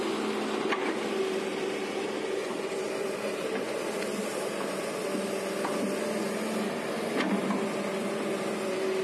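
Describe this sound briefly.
Tata Hitachi EX200LC excavator's diesel engine running steadily as the machine digs and lifts wet mud with its bucket.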